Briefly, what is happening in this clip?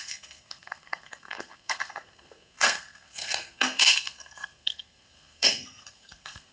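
Irregular crisp crackles and clicks of crunchy slime packed with foam beads being pressed by fingers, with softer scratching of a thin tool scraping pressed eyeshadow out of a plastic makeup palette.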